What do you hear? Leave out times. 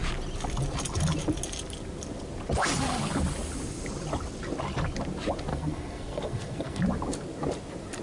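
Water lapping against the hull of a small drifting fishing boat.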